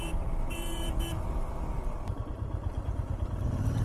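Royal Enfield Himalayan single-cylinder motorcycle engine running under the rider, with wind and road noise, as the bike rolls onto a dirt hilltop. Near the end the engine settles to a steadier low note as the bike slows to stop.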